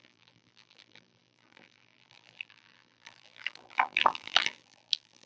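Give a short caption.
Paper picture book being handled, with faint rustles and small clicks of the pages.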